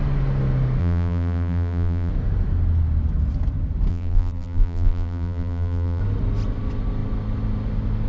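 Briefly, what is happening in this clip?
Renault Clio 1.6 8V four-cylinder petrol engine heard from inside the cabin while driving.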